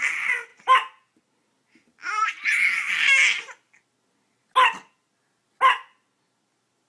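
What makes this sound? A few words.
dog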